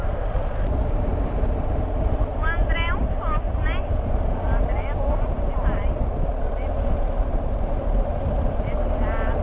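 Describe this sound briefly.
Motorcycle engine and wind noise on a steady cruise at around 55 km/h, a continuous drone with rumble underneath, and short bits of wavering voice-like sound over it.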